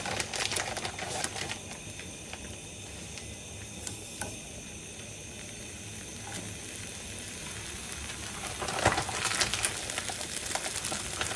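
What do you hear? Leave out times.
Food frying in a pan.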